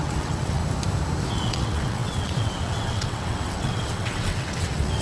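A horse trotting on arena sand under a steady low rumble, with short high chirps repeated irregularly, about one a second.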